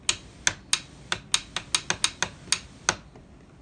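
A quick, irregular run of about a dozen sharp clicks, which stop a little after three seconds in, staged as a mystery noise in the dark.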